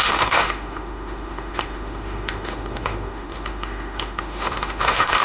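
Soft plastic pack of Windex wipes crinkling as it is handled and its resealable flap peeled open, loudest in the first half-second. After a few faint ticks, the packaging rustles again near the end as a wipe is pulled out.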